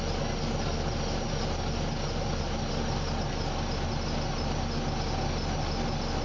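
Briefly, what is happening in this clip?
Volvo B9TL double-decker bus under way, heard from inside the saloon: a steady drone from its six-cylinder diesel with the whirring 'hoover' sound of its engine cooling fan, over road noise.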